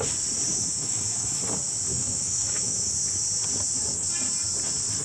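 A steady high-pitched drone, with a few faint soft knocks.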